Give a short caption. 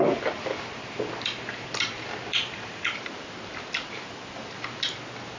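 A man silently tasting a mouthful of beer.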